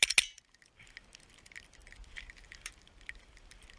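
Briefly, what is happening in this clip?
Suppressed .300 AAC Blackout AR-15 pistol firing.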